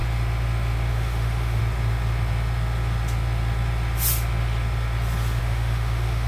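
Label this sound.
hum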